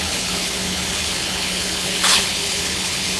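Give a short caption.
Steady hiss of steam from the 2 ft gauge Darjeeling Himalayan Railway No. 19 steam locomotive standing in steam, over a steady low hum. A few sharp clicks stand out.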